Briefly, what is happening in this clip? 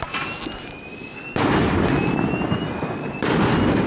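Fireworks going off.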